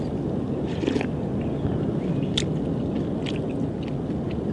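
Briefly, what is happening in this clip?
A person eating pan-fried potstickers, with chewing and scattered short crunches and mouth clicks over a steady low background noise.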